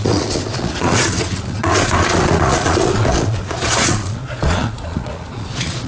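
Dog pawing and nosing at a cardboard box packed with plastic packing material: cardboard scraping and plastic crinkling in a run of scratchy rustles and clicks, busiest between about one and four and a half seconds in.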